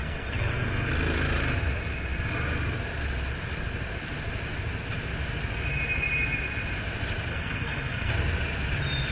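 Yamaha Fazer 250's single-cylinder engine running at low speed through slow traffic, under a steady hiss of tyres on wet road. Two short faint high tones sound, one about six seconds in and one near the end.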